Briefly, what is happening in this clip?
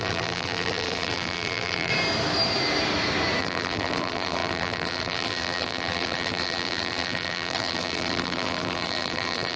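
Korean Air Boeing 777's twin turbofan jet engines running at low taxi power, a steady rush with a high whine.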